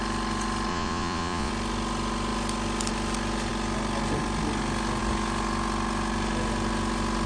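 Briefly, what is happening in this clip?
Steady hum of running workbench machinery, made of several even tones.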